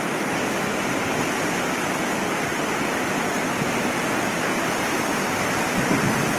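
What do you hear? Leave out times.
Atlantic Ocean surf breaking on a sandy beach and around a rock jetty: a steady wash of breaking waves.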